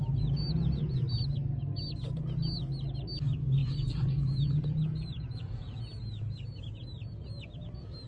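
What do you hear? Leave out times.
A group of young chicks peeping continuously.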